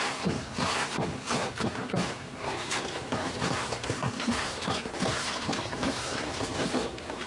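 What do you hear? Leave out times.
Irregular light taps, knocks and rubbing as hands press an adhesive-backed shower-curtain track against a wall to seat the sticky tape.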